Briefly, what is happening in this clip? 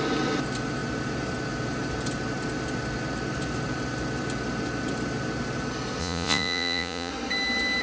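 Microwave oven running with a steady hum.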